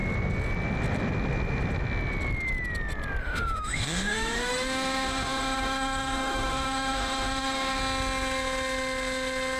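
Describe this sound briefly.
Spyhawk FPV model plane's electric motor and propeller, heard from the onboard camera.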